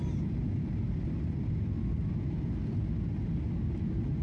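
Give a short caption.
Steady low roar inside a jet airliner's cabin during the landing approach.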